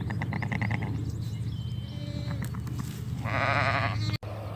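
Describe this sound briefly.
Sheep bleating, ewes with newborn lambs.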